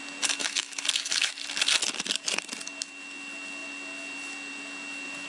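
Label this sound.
card pack wrapper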